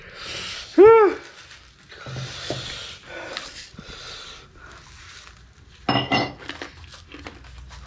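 A man hissing and panting air through his open mouth, the burn of extra-spicy Current noodles. About half a second in he lets out a short, loud wailing cry that rises and falls in pitch, and there is another short cry around five and a half seconds in.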